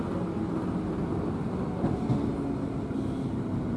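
Interior noise of a 103-series (1500 subseries) electric commuter train car under way: a steady low rumble of the running train with a couple of light knocks about two seconds in.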